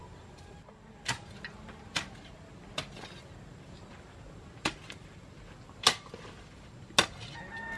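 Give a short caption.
Chickens clucking and calling.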